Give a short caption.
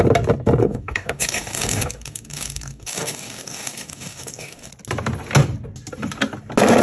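Small round fruit poured into clear plastic fridge bins: cherry tomatoes and blueberries clattering and rolling across the plastic. Between the pours there are sharp knocks and clacks from the bins being handled.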